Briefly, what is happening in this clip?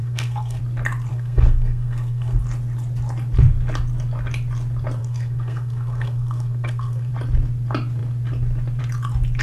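Close-miked biting and chewing of sauce-coated boneless fried chicken, with crunching and many small crackles, and a few louder low thumps. A steady low hum runs underneath.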